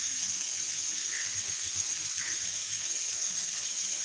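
Steady hiss from an aluminium pressure cooker heating on a lit gas burner.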